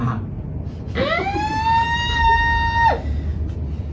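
A single high-pitched wail that rises quickly, holds one steady pitch for about two seconds, then drops sharply and cuts off, over a low background hum.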